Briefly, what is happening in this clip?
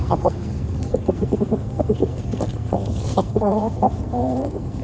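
Several hens clucking close by in short, scattered clucks.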